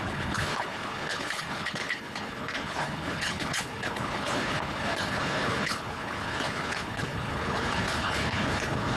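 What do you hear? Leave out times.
Metal spatulas clanking and scraping against a large flat wok as a big batch of fried flat rice noodles with bean sprouts is tossed.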